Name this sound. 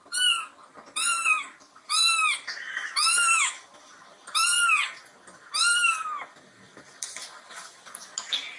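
kitten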